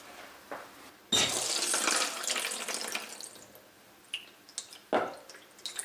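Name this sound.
water tap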